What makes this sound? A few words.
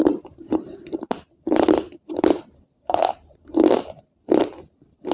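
chewing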